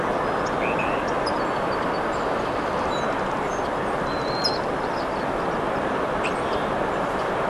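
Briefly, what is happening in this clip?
Steady, faint wash of distant ocean surf.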